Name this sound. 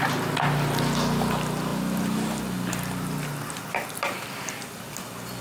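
spoon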